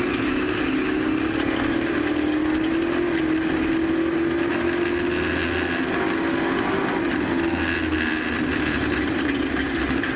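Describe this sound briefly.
Race truck engine running hard at racing speed.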